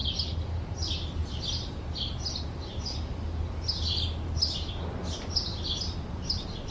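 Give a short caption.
A flock of canaries chirping busily, a dense run of short, high chirps overlapping one another throughout.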